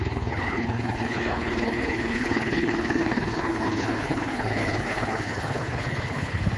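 Large four-bladed helicopter flying low overhead, its rotor beating fast and steady, the beat growing stronger near the end.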